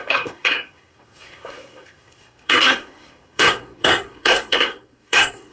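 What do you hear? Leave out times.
Hand hammer forging a thin steel flat bar on an anvil: a dozen or so sharp blows, each ringing briefly.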